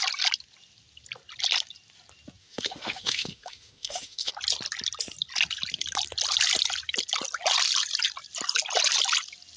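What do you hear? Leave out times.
Water in a plastic basin splashing and dripping as hands rub and scoop it over a kitten's fur during a bath.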